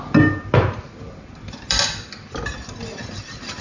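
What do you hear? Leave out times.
Wire whisk working a thick velouté sauce in a stainless steel saucepan as it comes up to the boil, the wires rattling and scraping against the pan.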